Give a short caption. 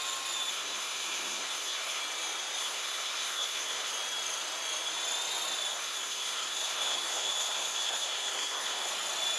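Esky coaxial electric RC model helicopter hovering and flying, its electric motors and rotors giving a steady high-pitched whine over a rotor whoosh. The pitch wavers slightly now and then as the pilot adjusts the throttle.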